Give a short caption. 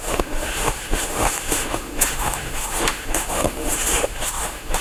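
Biting and chewing frosty, powdery coloured ice: a steady run of crisp crunches.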